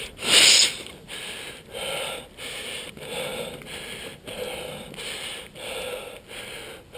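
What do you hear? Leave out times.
Heavy breathing of a hiker winded from the climb, in a quick, even rhythm.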